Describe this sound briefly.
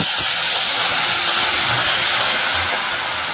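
Wet ground onion-tomato paste hitting hot oil in a pan: a loud sizzle that starts suddenly and slowly dies down.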